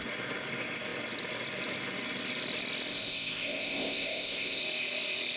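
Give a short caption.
Drill press running steadily at middle speed while a 1/2 inch diamond core bit cuts a hole in a glass bottle held under water, a high, even grinding hiss.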